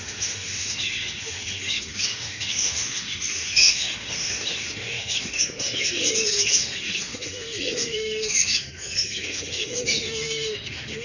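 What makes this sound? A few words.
pigeon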